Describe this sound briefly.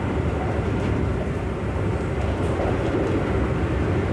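Kintetsu Urban Liner Plus electric limited express running at speed, heard from inside the car: a steady rumble of wheels on rail.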